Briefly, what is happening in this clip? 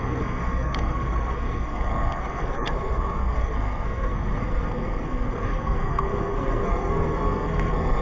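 Motor scooter riding through traffic on a wet road: a steady run of engine and road noise.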